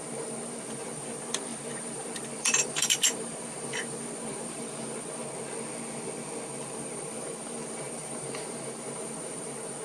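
Metal lathe running with a steady hum while a centre drill in the tailstock drill chuck is fed into a workpiece held in a 5C collet chuck. A quick cluster of sharp clicks comes about two to three seconds in.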